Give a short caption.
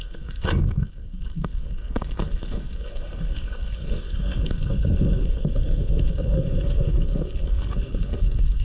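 Underwater sound picked up by a camera housing: a steady low rumble of water moving past it.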